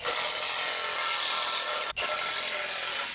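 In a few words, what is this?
impact wrench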